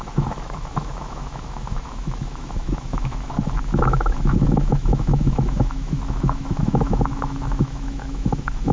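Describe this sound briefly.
Underwater pond sound as picked up by a submerged camera.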